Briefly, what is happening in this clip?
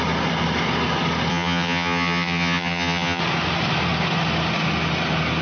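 Daedong combine harvester's diesel engine running steadily while it harvests rice, a constant low engine hum with a mechanical hiss from the working machinery over it.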